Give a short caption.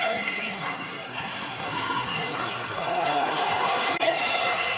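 Sports-hall crowd noise during a futsal match.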